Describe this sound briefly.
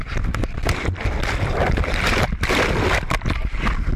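Water sloshing and splashing over a GoPro camera as it tumbles in and out of shallow water, loud throughout with a heavy low rumble and repeated surges of splash.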